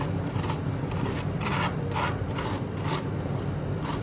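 Table knife scraping back and forth across crisp, well-toasted multigrain bread while spreading hummus, a dry rasping stroke about twice a second.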